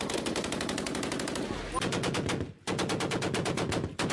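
Machine gun firing long automatic bursts at about ten shots a second: a burst of nearly two seconds, a short lull, a burst of just over a second, a brief break, then sustained firing again.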